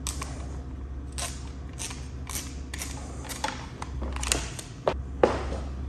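Soft rustling and a string of small, scattered clicks as hands handle a brake hose wrapped in Gorilla tape, over a low steady hum.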